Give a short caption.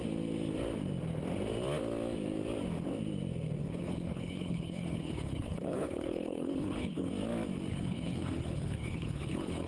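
Yamaha YZ250F motocross bike's single-cylinder four-stroke engine at racing speed, heard from on the bike. Its pitch climbs and drops again and again as the throttle is opened and closed and the gears are shifted.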